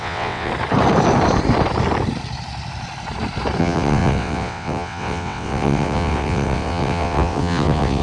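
Wind buffeting the microphone in uneven gusts, a low rumbling rush that swells and drops.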